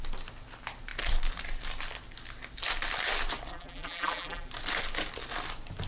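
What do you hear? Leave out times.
Foil packs of 2018 Panini Prizm football cards crinkling and tearing as they are opened by hand, along with the rustle of the cards being handled and squared into stacks.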